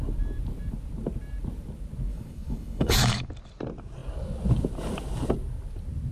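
Wind buffeting the microphone in a steady low rumble. A sharp hiss comes in about two and a half seconds in, and a second, longer and softer hiss follows about a second later.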